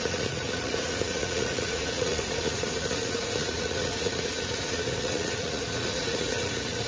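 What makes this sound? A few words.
welding arc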